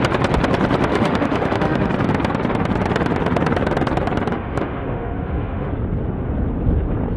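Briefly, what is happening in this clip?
Military attack helicopter in flight, loud.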